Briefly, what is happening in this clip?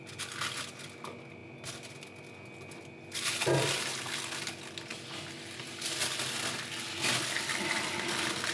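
Banana leaf rustling as it is folded over a parcel of food.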